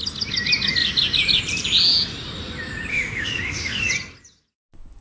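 Birds singing, with quick runs of chirps and short rising and falling notes, over a low background rumble; it stops about four seconds in.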